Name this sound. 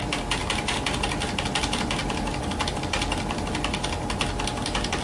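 computer keyboard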